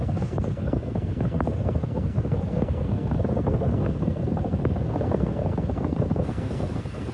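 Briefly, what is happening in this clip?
A steady low rush of moving air buffeting the microphone, with many small clicks and crackles throughout from hands working on a laptop's keyboard deck.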